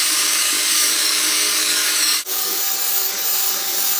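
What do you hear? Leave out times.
Angle grinder cutting into the steel lid of an oil barrel.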